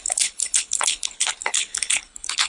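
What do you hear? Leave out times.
Cat eating close to the microphone.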